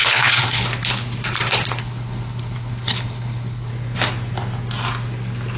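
Crinkling and tearing of a protein bar's foil wrapper as it is peeled open, fading out about two seconds in. After that there are only a few faint crunches from the crisped bar being bitten and chewed.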